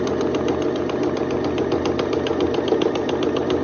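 Sewing machine stitching free-motion without thread, its needle punching through a paper pattern. It runs steadily: a hum with rapid, even needle strokes.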